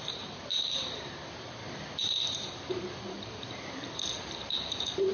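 Bottle cap clinking and rattling on a hard surface as a parrot knocks it about: a handful of sharp clinks, each ringing briefly, at irregular intervals.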